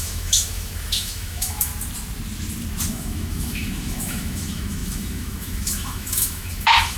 This is a mix of audio I put together to create some cave ambiance. It features a low rumble and wind along with the echos of running and dripping water.